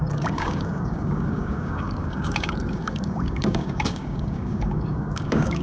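Pirogue moving through calm marsh water, with light splashing and dripping. Two sharp knocks come about three and a half and five and a half seconds in.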